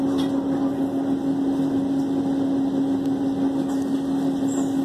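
Passenger train's running noise heard from inside the carriage at low speed: a steady hum with one constant tone over a dull rumble.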